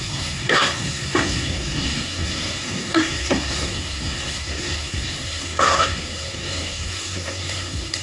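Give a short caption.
Noodles and vegetables sizzling in a stone-coated nonstick frying pan as they are stirred and tossed with a metal fork and spoon. Several sharp clinks of the utensils against the pan break in.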